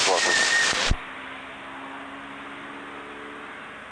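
Air traffic control radio: a hissing transmission with a brief snatch of speech and a short steady beep, ending about a second in with a loud click as the transmission cuts off. A faint hum then fades away.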